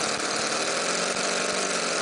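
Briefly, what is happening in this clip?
1/6 scale Duesenberg straight-eight model engine, four valves per cylinder, on its first run on propane.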